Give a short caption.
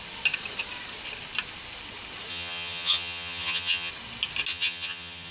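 Metal spanner clicking and clinking against the steel nozzle fitting of an air blow gun as it is tightened.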